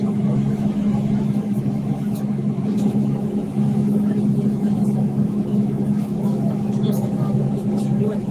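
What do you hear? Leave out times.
Steady low hum of a public transport vehicle heard from inside while it stands still or creeps along, with faint voices in the background.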